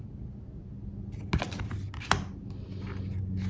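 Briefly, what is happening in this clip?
Tarot cards being handled and flipped over one by one.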